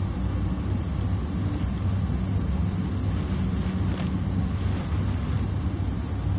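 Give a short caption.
Steady, high-pitched chorus of insects.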